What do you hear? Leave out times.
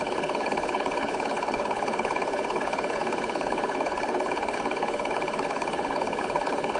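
Film projector running: a steady whir with a fast, even clatter.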